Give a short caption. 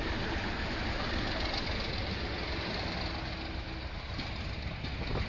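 Class 37 diesel locomotive running as it hauls a train slowly past.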